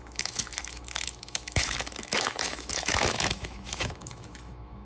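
Foil trading-card pack being opened by hand: the wrapper crinkles and tears in a dense run of crackling that starts about half a second in, peaks near three seconds and stops about four seconds in.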